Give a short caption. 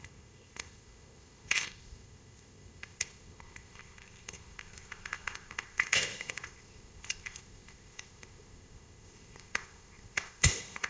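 Irregular small clicks and taps of hard plastic as an alarm clock's plastic housing and movement are handled and pressed together.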